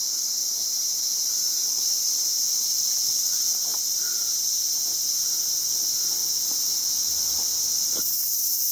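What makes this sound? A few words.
cicada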